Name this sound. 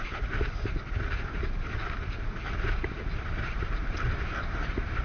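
bicycle ride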